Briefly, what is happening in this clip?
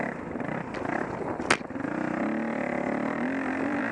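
Dirt bike engine running while the bike is ridden along a trail, the revs rising and falling with the throttle.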